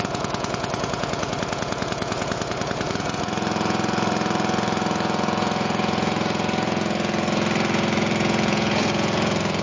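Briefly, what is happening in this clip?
Single-cylinder 8 HP Briggs & Stratton engine on a 1975 Sears lawn tractor, cold-started on full choke with the pull rope.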